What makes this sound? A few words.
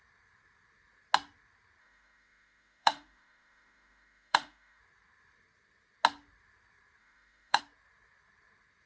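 metronome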